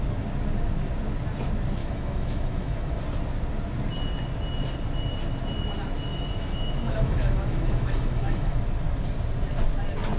La Roqueta, Valencia, Valencia, España - Metro Valencia